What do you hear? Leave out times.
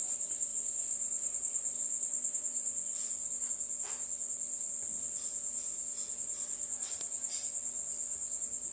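A cricket chirping: a steady high-pitched trill of rapid, even pulses.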